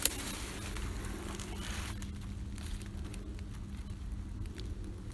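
Light rustling of leaf litter and undergrowth with a low handling rumble as a hand-held camera is carried through the woodland floor, and one sharp click just after the start.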